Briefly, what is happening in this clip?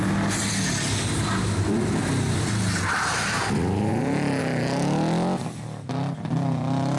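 Rally cars driving hard past the spectator on a wet stage, engines revving up and dropping back through gear changes as each car accelerates out of the bends.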